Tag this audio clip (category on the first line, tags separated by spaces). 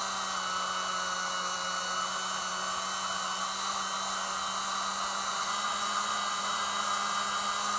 Sound effects > Objects / House appliances
Blue-brand Blue-Snowball bubble bubble-machine fan machine motor run turn-off turn-on